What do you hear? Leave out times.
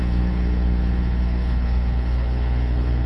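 Steady low electrical hum with a faint buzz above it, one pitch held throughout.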